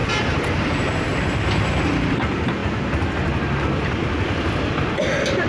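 Steady rumbling background noise of a busy street-food market, with a short, sharp louder sound about four and a half seconds in.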